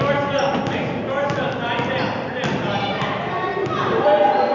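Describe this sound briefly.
Youth basketball game: spectators and players shouting over the play, with the basketball bouncing on the hardwood court and short high sneaker squeaks.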